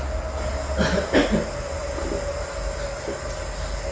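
A man drinking a mouthful of beer from a glass, with two short throat sounds of swallowing about a second in, over a faint steady hum.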